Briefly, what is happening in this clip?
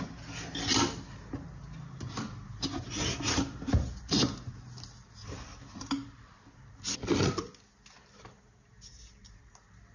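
Hands unpacking a cardboard gift box: a stainless-steel kettle and a pink bottle handled and lifted out, with card and plastic packaging rubbing and rustling and irregular light knocks and clinks.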